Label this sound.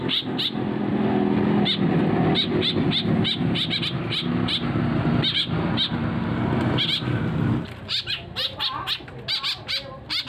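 bird chicks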